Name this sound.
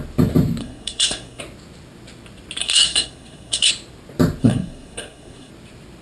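trigger mechanism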